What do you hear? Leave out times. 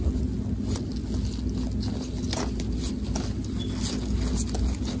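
Tulle netting and satin ribbon rustling and crinkling faintly as hands push a needle and pull thread through them.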